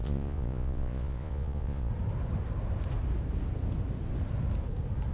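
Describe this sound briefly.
Rushing wind buffeting the microphone of a skier's body-mounted camera during a fast descent through deep powder, a steady low rumble with the hiss of skis through the snow. There are a few light ticks, about three.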